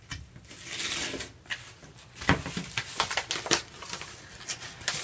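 Paper mailing envelope being cut open and handled, its paper rustling and crinkling, with a few short sharp taps and clicks from about halfway through.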